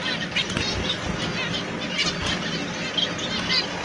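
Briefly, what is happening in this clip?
Zebra finches calling in a cage: a steady stream of many short, high chirps.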